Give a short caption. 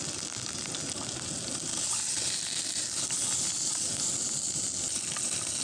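Block of beef round sizzling in hot olive oil in a frying pan as its outside is seared, the last browning step for a roast beef already cooked through in a hot-water bath.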